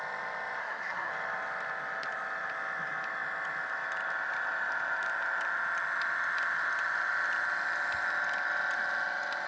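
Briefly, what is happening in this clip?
OO gauge model train running along the track: a steady electric motor hum with wheel noise, growing louder as it passes, with a few faint clicks.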